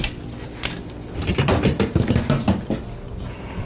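Kitchen knife dicing cucumber on a cutting board: a run of quick, light taps in the middle, with a few scattered clicks before and after.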